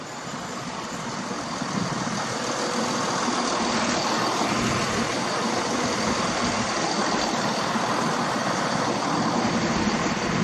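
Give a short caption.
Class 170 Turbostar diesel multiple unit running past close by, its underfloor diesel engines humming steadily over wheel and rail noise.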